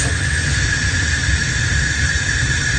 Sound effects > Objects / House appliances
Lighting a Gas Stove/Cooker
The sound of a gas stove being lit. Recorded on August 25th 2025 using a Google Pixel 9a phone. I want to share them with you here.
cook, cooking, Gas, kitchen, retro, stove